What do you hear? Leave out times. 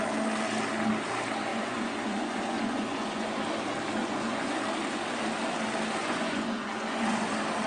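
A strong jet of vinegar solution pours steadily from a faucet into a plastic bucket of foamy liquid, splashing without a break over a steady low hum from the peripheral pump that recirculates it. The powerful jet is the sign that the descaling is clearing the scale-clogged boiler coil.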